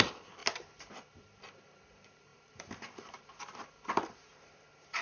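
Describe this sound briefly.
A kitten scrabbling and knocking about inside a cardboard box: scattered scratches and taps with quiet gaps between them.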